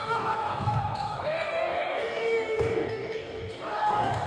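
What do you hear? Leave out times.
Volleyball rallies in an echoing gym: sharp smacks of the ball being hit.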